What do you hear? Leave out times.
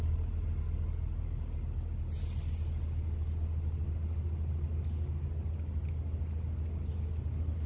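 Steady low rumbling hum of an engine or machine.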